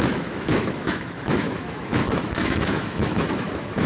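Fireworks display: aerial shells bursting in quick succession, about a dozen sharp bangs at two or three a second, with a continuous rumble between them.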